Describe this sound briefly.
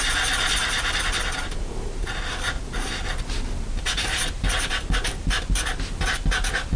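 Sharpie fine-point permanent marker's felt tip scratching on paper.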